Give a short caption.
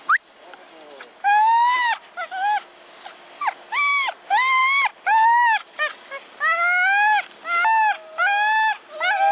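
Sled dogs whining.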